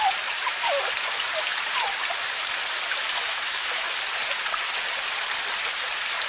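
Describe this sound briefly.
Steady hiss of water.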